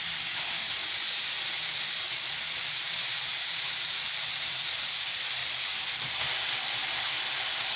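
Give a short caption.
Steady high hiss, with now and then a faint click from the plastic gears and joysticks of a hand-operated robotic arm kit being worked.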